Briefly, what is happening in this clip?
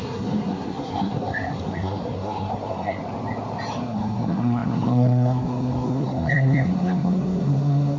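Road traffic on a two-lane road: engines running as cars and trucks pass.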